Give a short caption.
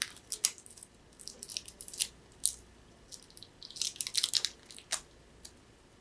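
Clear adhesive tape being picked at and peeled off a small cable connector by nitrile-gloved fingers: irregular short crackles and crinkles in clusters.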